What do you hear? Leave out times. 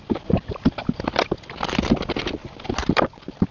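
Irregular clicks, knocks and scrapes of a knife and hands working fish on a plastic fillet board.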